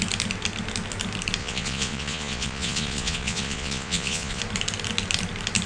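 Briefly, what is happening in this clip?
Fast, continuous typing on a Keycult No. 1/65 mechanical keyboard with Tealios V2 67g linear switches lubed with Krytox 205g0, C3 stabilizers and GMK Oblivion keycaps: a dense, unbroken stream of key clacks at about 147 words per minute.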